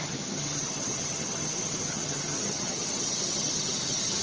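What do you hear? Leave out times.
Cicada calling.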